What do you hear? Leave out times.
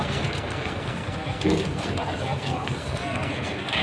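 Indistinct voices of people talking over a steady low engine hum from a large vehicle.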